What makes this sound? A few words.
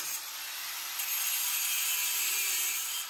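cut-off tool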